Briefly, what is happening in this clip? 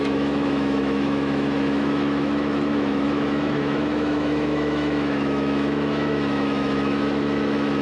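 John Deere compact tractor engine running at a steady speed while it works a pile of gravel.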